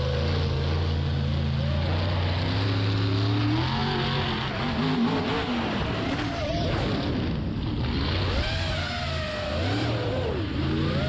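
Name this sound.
drone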